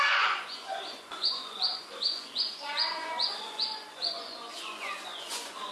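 A bird chirping a run of about ten short, high notes, roughly three a second, with faint voices behind it. A loud, noisy burst about half a second long comes right at the start.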